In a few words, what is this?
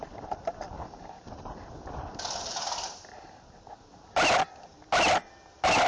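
dog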